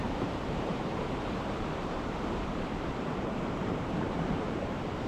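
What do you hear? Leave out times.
Sea surf washing onto a rocky shore, a steady rushing noise, with wind buffeting the microphone.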